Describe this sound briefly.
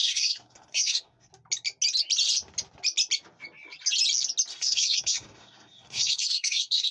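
Lovebirds chattering.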